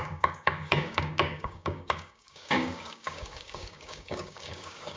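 Wooden spoon stirring thick macaroni and cheese sauce in a stainless steel pot: wet squelching with quick irregular clicks of the spoon against the pot, busiest in the first three seconds.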